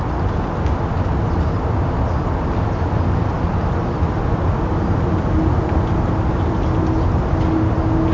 In the bamboo forest, Traffic Sound
Zoom H4n +Rode NT4